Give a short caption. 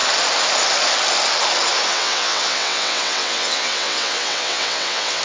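HO-scale model train running on Märklin track, giving a steady rolling hiss and rattle of small wheels on the rails.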